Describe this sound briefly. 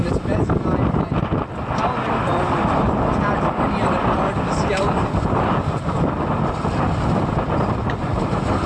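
Heavy wind buffeting the microphone on a small boat moving over choppy water, with the boat's motor running under it.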